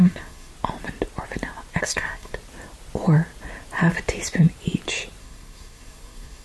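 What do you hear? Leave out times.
A woman whispering, reading out a recipe's ingredient list in short phrases.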